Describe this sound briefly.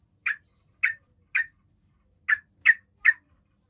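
Yellow-vented bulbul (trucukan) giving its basic call.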